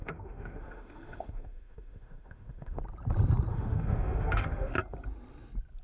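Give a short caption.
A diver's breathing through a regulator, heard underwater.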